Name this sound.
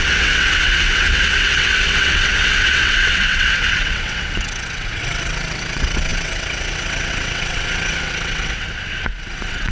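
kart engine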